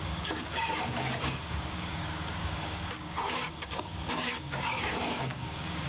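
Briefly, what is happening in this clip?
Spatula stirring thick egusi soup in a metal pot.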